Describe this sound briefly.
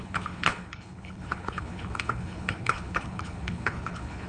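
A spoon stirring gel-and-salt slime in a plastic bowl, clicking and scraping against the bowl over and over, over a steady low hum.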